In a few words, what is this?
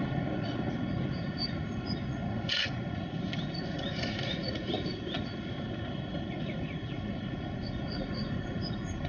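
birds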